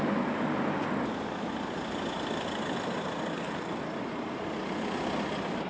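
Low, steady hum of vehicle engines running, with general street noise.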